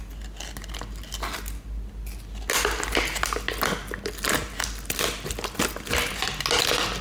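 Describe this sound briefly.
Slime being peeled off a flexible plastic mold and pressed and rolled by hand, in irregular bursts of sticky clicking noise.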